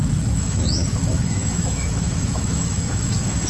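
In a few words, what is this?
animal chirp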